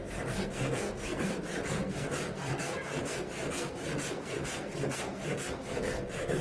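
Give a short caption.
A freshly sharpened and set hand saw cutting across a wooden plank in quick, even back-and-forth strokes.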